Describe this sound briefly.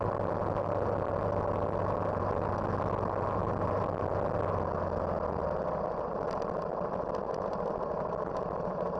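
Steady running noise from the recording vehicle on the move: engine drone with road and wind rumble.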